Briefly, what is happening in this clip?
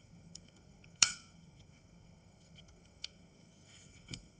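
Small metal and polymer clicks and clacks of Sig Sauer P320 pistol parts being handled and fitted as the fire control unit goes back into the grip module.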